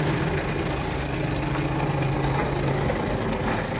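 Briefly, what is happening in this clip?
An Ernst Plank 'Vulkan' live-steam toy locomotive from about 1890, with a single oscillating cylinder geared to the rear axle, running steadily round a tinplate track. It makes a continuous hissing clatter of steam, gears and wheels that swells and eases slowly.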